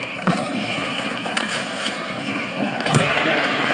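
Celluloid-type table tennis ball struck by rackets and bouncing on the table in a short rally: a few sharp clicks, the loudest about half a second in as the serve is hit, more near the middle and one about three seconds in.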